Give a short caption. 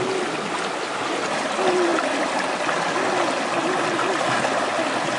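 Shallow rocky stream running over stones.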